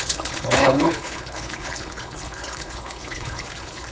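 Pork in gravy cooking on the stove: a steady, watery bubbling hiss. A few light clicks in the first half second come from the sliced cabbage being placed in a pan.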